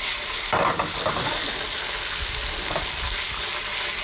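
Strips of steak sizzling in a hot nonstick frying pan on a gas burner as the pan is shaken to toss the meat, with a brief clatter of the pan about a second in.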